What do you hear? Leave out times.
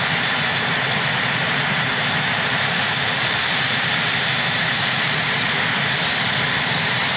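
AH-64 Apache helicopter's twin turboshaft engines running steadily: a constant rushing noise with a high, even whine.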